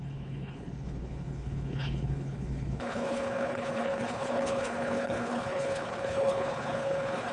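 Refrigeration condensing unit running up close: a steady fan rush with a steady hum in it, which comes in abruptly about three seconds in over a quieter low hum. A few faint clicks of small metal valve parts being handled.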